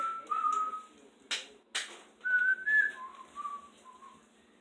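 A person whistling two short phrases of several notes, with two sharp clicks between the phrases.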